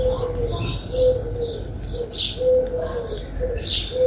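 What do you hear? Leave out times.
Birds calling.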